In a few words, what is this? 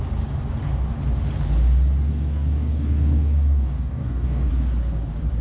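car engine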